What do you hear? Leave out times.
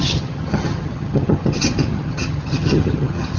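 Felt-tip marker pen scratching on paper in many short, irregular strokes as block letters are written.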